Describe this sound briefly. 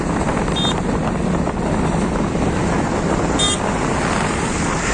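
Steady road and wind noise from a vehicle driving along a highway, the engine and tyres running evenly with wind rushing over the microphone.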